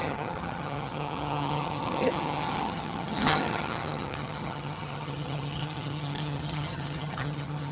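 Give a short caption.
Car engines running in the street, their revs rising and falling.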